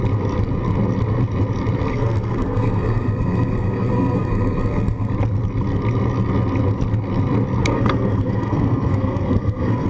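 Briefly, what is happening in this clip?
Steady low rumble of wind and road vibration picked up by a handlebar-mounted GoPro on a moving bicycle, with a few sharp clicks scattered through it.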